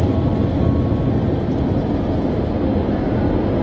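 Automatic car wash machinery running, a loud steady low rush heard from inside the car's closed cabin.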